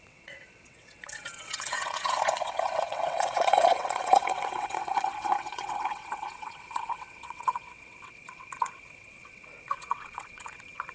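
Coffee poured from a metal camp pot into an insulated tumbler: the pour starts about a second in as a steady stream, then thins to a trickle and scattered drips near the end. Crickets chirp steadily in the background.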